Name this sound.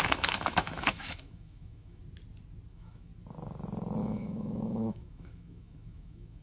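dog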